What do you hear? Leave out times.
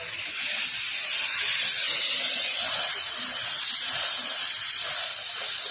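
A steady, high-pitched hiss.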